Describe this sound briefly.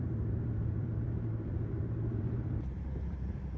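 Engine and road drone heard inside the cabin of a moving Mitsubishi Lancer Evolution VI, with its turbocharged 4G63 four-cylinder.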